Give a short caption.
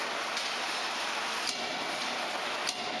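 CNC hydraulic die forging hammer (16 kJ) striking hot steel in its die.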